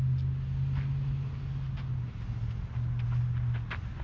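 A steady low engine hum over wind rumbling on the microphone. The hum drops out a little after two seconds, returns about a second later, and stops near the end.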